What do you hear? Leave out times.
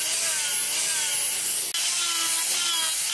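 Angle grinder fitted with a sanding disc, running and sanding the edge of a wooden panel.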